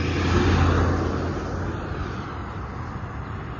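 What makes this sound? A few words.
car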